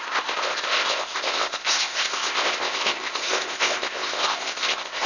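Inflated latex modelling balloons rubbing and creaking against each other as hands work a white balloon into a pink balloon frame. It is a dense, continuous run of short rubbing noises with no pauses.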